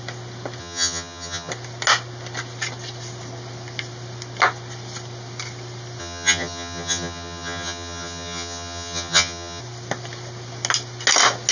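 Plastic case of a Stanley garage door remote being prised open by hand: scattered small clicks, then a few louder snaps close together near the end as the back cover comes away.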